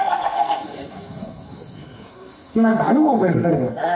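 Steady high-pitched chirring of crickets, heard plainly in a lull between voices on the stage microphones. A loud amplified voice cuts in about three seconds in.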